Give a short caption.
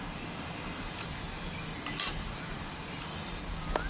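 Light metal clinks of a steel camping pot and its lid being handled, steam rising off the hot water.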